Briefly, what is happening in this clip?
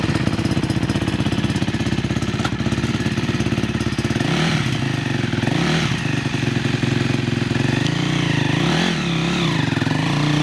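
Honda CRF250R dirt bike's single-cylinder four-stroke engine running at idle.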